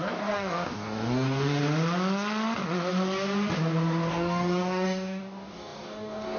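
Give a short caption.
Group R5 rally cars, among them a Škoda Fabia and a VW Polo, each pass in turn under hard acceleration. The engine note climbs in pitch and drops back at each gear change, over and over.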